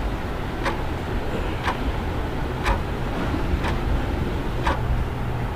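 Clock ticking steadily, about one tick a second, over a low steady rumble.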